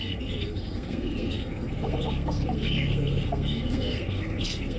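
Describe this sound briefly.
Market poultry and caged birds: chickens clucking among many short, high chirps from small birds, with some wing flapping.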